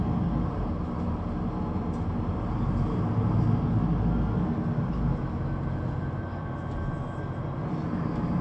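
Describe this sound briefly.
Solaris Urbino 18 III articulated bus's 265 kW DAF diesel engine and Voith automatic gearbox, heard from inside the passenger cabin while driving.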